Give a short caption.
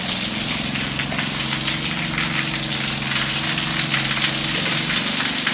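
Streams of water pouring from above and splashing steadily onto a wet concrete floor, a continuous hiss.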